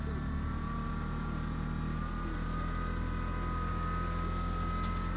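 RK25 compact tractor's diesel engine running steadily, a low drone with a thin whine above it that rises slightly. A short sharp click about four and a half seconds in.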